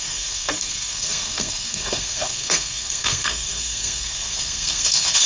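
Light knocks and clicks of a wooden spatula and kitchen containers being handled at a gas stove and wok, the loudest about halfway through, over a steady faint hiss. Near the end comes a short cluster of crackly rustling.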